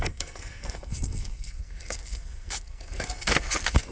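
Skateboard wheels rolling on concrete with a steady low rumble, broken by a string of sharp clacks and knocks of the board against the ground and ledge. The loudest knocks come near the end.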